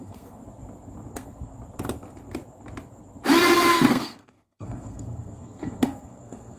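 Cordless drill-driver running in two short bursts, each under a second, about three and a half seconds in and again near the end, driving the clamp screws of a neutral terminal bar down onto the wires. A few light clicks of wires and handling come between the bursts.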